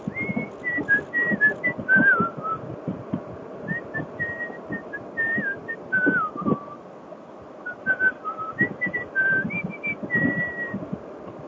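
A person whistling a tune in short phrases, stepping and gliding between notes, over a low rumble of wind and riding noise.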